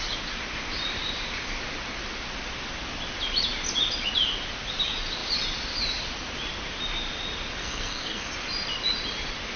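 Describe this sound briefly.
Small birds chirping and trilling, many short calls and quick repeated notes, over faint outdoor background noise.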